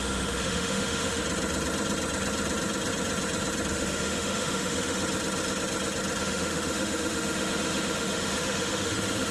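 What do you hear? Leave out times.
Common rail diesel injector test bench running steadily through a test: its drive motor and high-pressure pump give a constant mechanical hum with several steady tones.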